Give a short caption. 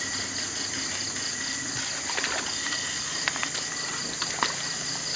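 Shallow stream water running over stones.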